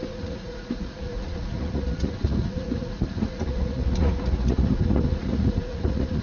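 Low, uneven rumble on the microphone with a faint steady hum and a few scattered clicks, growing louder about halfway through.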